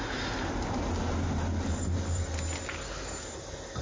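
Silicone spatula stirring a thick mayonnaise and herb mixture in a glass bowl: soft, wet scraping and squelching that grows a little louder in the middle and eases off toward the end, with a few faint ticks of the spatula against the glass.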